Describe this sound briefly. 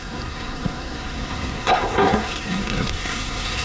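Couscous and egg patties sizzling in oil in a frying pan.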